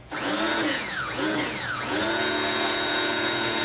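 Small electric pressure washer starting up and spraying: its motor whine rises and falls twice, then settles into a steady whine under the hiss of the water jet.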